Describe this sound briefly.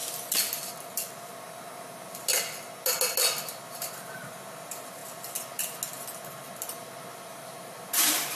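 Metal cocktail shaker tins being dry-shaken with a strainer spring rattling inside, whipping the egg white without ice.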